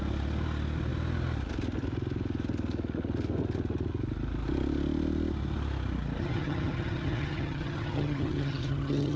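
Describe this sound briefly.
KTM 250 XC-F four-stroke dirt bike engine revving hard and easing off again and again, its pitch rising and falling through the gears, with a few knocks and clatters.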